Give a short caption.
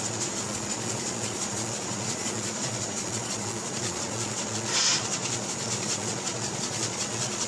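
A spice shaker being shaken over fish fillets: a soft, fast scratchy rattle of the shaker.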